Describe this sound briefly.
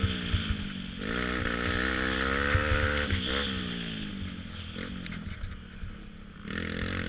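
Youth ATV engine heard from on board while racing, revving up and down as the throttle opens and closes.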